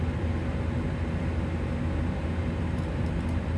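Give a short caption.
Steady cabin noise inside a Boeing 737-800 in flight, heard from a window seat over the wing: the low drone of its CFM56-7B turbofan engines mixed with rushing airflow and a faint steady hum.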